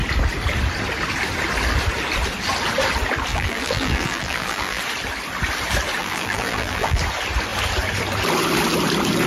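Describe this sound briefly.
Trickling water with wind buffeting the microphone.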